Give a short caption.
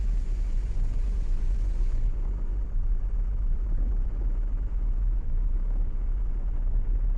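Lorry's diesel engine running under way, heard from on board as a loud, steady low rumble.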